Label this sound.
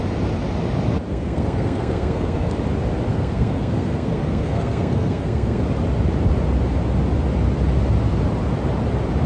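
rushing water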